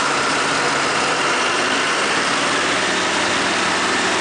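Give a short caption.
John Deere 5320 tractor's diesel engine running steadily under load, driving a John Deere 270 disc mower through the PTO while it cuts grass hay, with a steady hiss from the mower's spinning discs over the engine.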